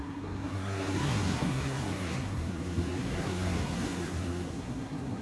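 An engine running with a steady low hum, growing louder about half a second in and easing off toward the end.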